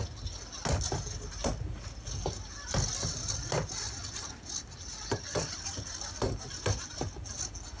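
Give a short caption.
Sphero robot balls rolling across a board and knocking against its wooden frame, giving irregular sharp clicks and knocks over a steady high hiss.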